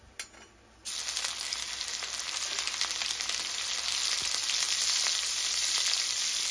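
Chopped green chillies hitting hot oil and cumin seeds in a kadhai: after a few faint clicks, a loud sizzle starts suddenly about half a second in and keeps going steadily as the chillies fry.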